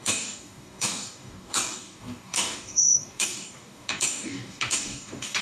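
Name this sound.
ratchet winch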